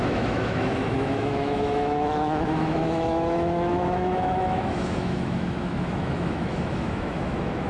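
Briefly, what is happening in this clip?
Airbus A380 jet engines passing on the landing approach.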